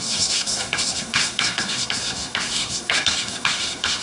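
Chalk writing on a blackboard: about a dozen short, sharp taps and scratches at an irregular pace as letters are written.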